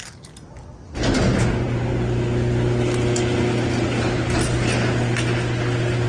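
Electric garage door opener starting up about a second in and running with a steady hum as the sectional garage door rolls up its tracks, with a few light clicks along the way.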